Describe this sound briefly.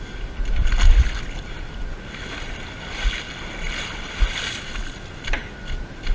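Muffled thumps and rustling picked up by a body-worn action camera on a moving runner, with two spells of hissing noise.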